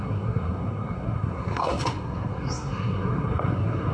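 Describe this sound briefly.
Cats eating from plastic food containers.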